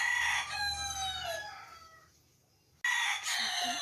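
Rooster crowing twice: a long crow of about two and a half seconds, then a shorter second crow near the end.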